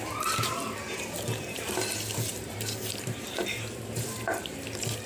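A hand squishing and stirring raw chicken leg pieces through wet masala paste in a metal bowl: soft wet rustling, with a few sharp clicks against the bowl, the loudest about three-quarters of the way in.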